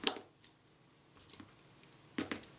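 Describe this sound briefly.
Light, irregular clicks and taps of a small hand tool and a tiny screw against the metal shutter plate of a 1920s APM box camera as the screws are fitted.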